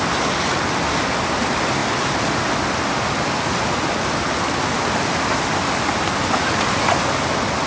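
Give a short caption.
Rushing whitewater of a rocky river rapid: a steady, even rush of water.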